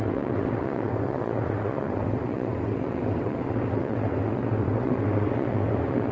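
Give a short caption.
SNCF BB 67000-family diesel locomotive hauling a passenger train.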